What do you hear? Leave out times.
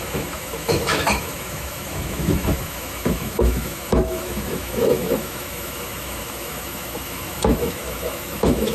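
Kitchen items being handled during cleaning: scattered knocks and short clatters, a dozen or so at uneven intervals, over a steady hiss.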